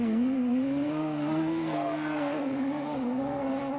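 Autograss racing specials' engines running hard at high revs, the pitch wavering up and down as the drivers lift and accelerate. A second, lower engine note joins about a second in.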